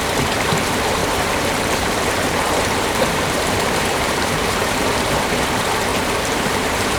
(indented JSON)
{
  "title": "Rowsley, UK - Caudwell Mill ...",
  "date": "2016-11-03 07:10:00",
  "description": "Mill race soundscape ... Caudwell Mill ... Rowsley ... background noise ... calls of mallard ducks ... lavalier mics clipped to baseball cap ...",
  "latitude": "53.19",
  "longitude": "-1.62",
  "altitude": "103",
  "timezone": "Europe/London"
}